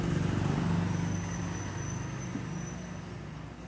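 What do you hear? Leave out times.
Engine of a road vehicle running close by.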